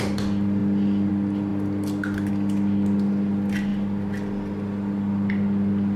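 An egg is cracked against the rim of a steel pot and dropped onto flour, heard as a few sharp taps and shell clicks, the sharpest a little over one and a half seconds in. A steady low electrical hum lies underneath.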